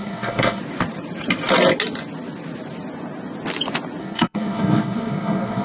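Handling noise: a few short rustles and knocks as plush toys are moved about against a phone held close, the loudest about one and a half seconds in, then a sharp click about four seconds in where the recording cuts.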